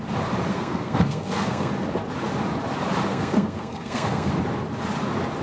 Monheim (Rhein), Deusser Haus / Marienkapelle, Monheim am Rhein, Deutschland - Monheim am Rhein - Piwipper Fähre
Crossing the Rhine with the ferry boat "Piwipper Fähre"
soundmap NRW
topographic field recordings and soundscapes